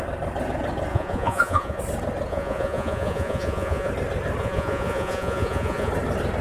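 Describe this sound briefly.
Tractor engine running steadily as it drives a PTO-powered flat-die pellet mill through the shaft, the mill pressing feed into pellets.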